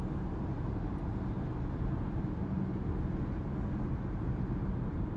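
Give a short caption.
Steady low rumble of tyres and engine heard inside a car's cabin while it drives at highway speed.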